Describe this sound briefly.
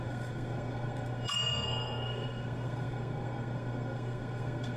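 A steady electrical hum with a few light clicks.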